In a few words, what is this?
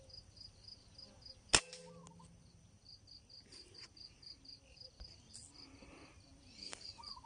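air rifle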